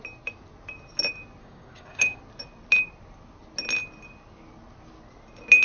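A magnet and small steel nuts and bolts clinking against a small glass jar as the parts are lifted out of rinse water: about eight irregular sharp chinks, each with a short glassy ring, the loudest near the end.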